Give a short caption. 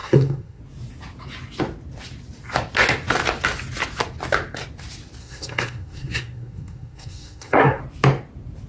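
Osho Zen Tarot cards being shuffled by hand, in bursts of rapid snapping clicks, with cards drawn from the deck and laid down on a cloth.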